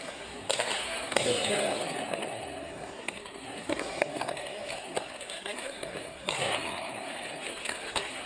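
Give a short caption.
Hockey skates scraping and carving across the ice, with sharp cracks of sticks striking pucks and pucks hitting the boards, echoing around the rink.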